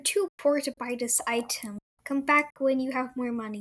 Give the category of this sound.
Speech > Solo speech